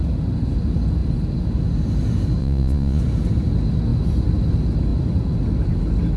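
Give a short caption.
Steady low rumble inside the cabin of an Airbus A321 airliner during its landing, with a faint high steady whine over it.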